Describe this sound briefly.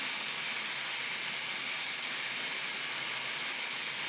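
Old corded electric drill with a 5/8-inch twist bit boring through a refrigerator's sheet-metal side, foam insulation and plastic liner.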